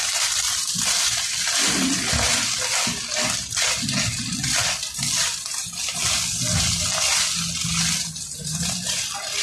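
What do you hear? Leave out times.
Fried rice being stirred and scraped around a pan with a silicone spatula, with scattered taps and clicks against the pan.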